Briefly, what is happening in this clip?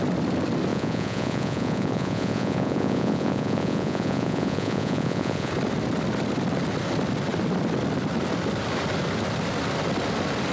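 Cessna 150 in cruise heard from inside the cabin: the four-cylinder Continental O-200 engine and propeller droning steadily, mixed with wind rush.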